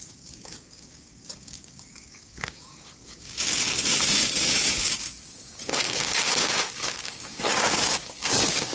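Dry rustling and crinkling in several loud bursts starting about three and a half seconds in, after a quieter stretch with a few faint clicks: dry leaf litter and a plastic collecting bag being disturbed.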